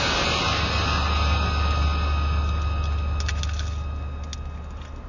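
A vehicle passing close by outside the parked car: a low rumble that swells and then fades away. It opens with a sudden rustle of a paper food wrapper, and a few sharp crackles come near the end.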